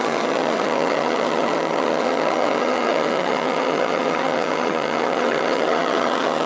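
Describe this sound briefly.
Steady whirring drone of the fish tank's water pump and aeration, even and unbroken.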